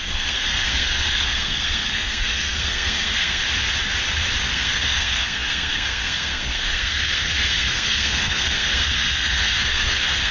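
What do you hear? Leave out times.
Skis hissing and scraping over groomed snow, with wind buffeting the microphone of a camera worn by a skier heading downhill.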